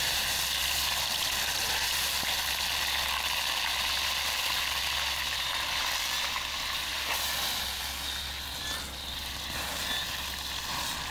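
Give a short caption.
Giant water bugs deep-frying in hot oil in a metal wok over a wood fire.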